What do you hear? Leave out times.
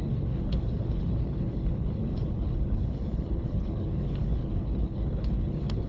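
Cabin noise of an Airbus A320 taxiing: a steady, loud low rumble of its CFM56-5A1 turbofan engines at low taxi power, with a steady hum running through it.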